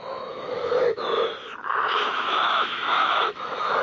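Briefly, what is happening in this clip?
Toy train running on plastic track close by: a small motor whirring with wheels clicking over the track, louder as it passes right by.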